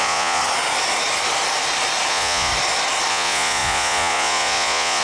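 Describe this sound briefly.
Handheld Conair hair dryer blowing steadily on the panel to dry fresh acrylic paint before the next layer: an even, unbroken hiss of rushing air with a few faint low rumbles as the stream is moved about.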